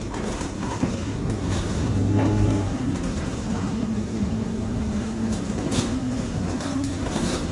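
Interior of a moving bus: the diesel engine drones on the move, with a steady whine in the middle of the stretch and a heavy low rumble about one and a half to two and a half seconds in. The body and fittings rattle and knock, sharpest around five and a half and seven and a half seconds in.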